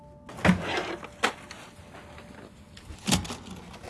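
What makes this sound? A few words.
plastic case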